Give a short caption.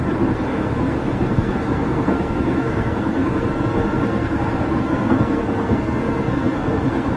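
Caterpillar D6 bulldozer's diesel engine running under load with a whistle, over the clanking of its steel tracks as it pushes across landfill trash.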